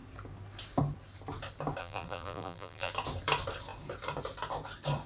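Metal wire whisk beating gram-flour batter in a stainless steel bowl: faint, quick, irregular clinks and scrapes of the wires against the bowl, starting about a second in.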